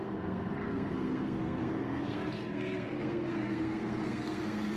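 A pack of Amcar speedway sedans racing on a dirt oval, several engines running hard at once. Their overlapping pitches rise and fall as the cars go through the turn.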